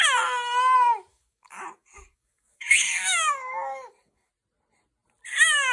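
Infant vocalizing: three long, high calls, each falling in pitch, the last still going at the end.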